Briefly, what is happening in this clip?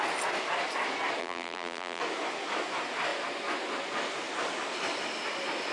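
Steam locomotive pulling away: a loud steady hiss of venting steam.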